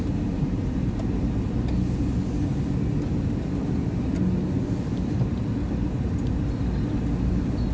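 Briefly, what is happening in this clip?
Car driving along a street, heard from inside the car: a steady low rumble of engine and road noise, with scattered faint ticks and rattles.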